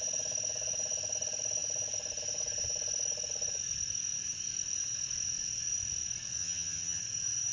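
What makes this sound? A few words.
toad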